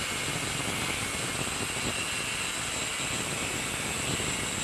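DeWalt angle grinder with a thin cut-off disc cutting through the steel shank of a rod end (rose joint): a steady grinding hiss with a high whine from the disc under load.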